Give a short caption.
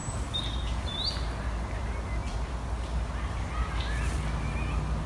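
Birds calling with short, high chirps over a faint, steady low background rumble.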